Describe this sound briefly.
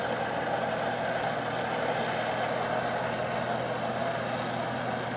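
Personal watercraft engine running steadily under load to power a flyboard, with the rush of water forced out through the board's jets. The noise is loud and even throughout.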